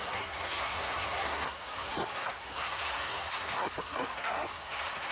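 Theme-park ride train rattling along its track through a dark tunnel: a steady rushing rumble broken by many quick clacks and knocks.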